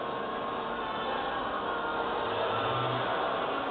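Steady ambient noise of a large, near-empty indoor shopping mall: an even hiss with a faint hum and no distinct events.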